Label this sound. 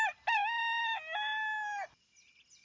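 rooster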